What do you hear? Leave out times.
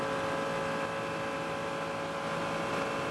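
A BMW M240i Racing's turbocharged straight-six, heard from inside the cockpit, is held at high revs under full throttle along a straight.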